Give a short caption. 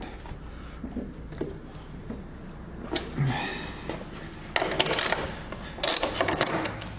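Hand work on jet pump mounting hardware: metal bolts and a hand tool clicking, knocking and scraping against the pump and hull in irregular clicks and rubbing sounds.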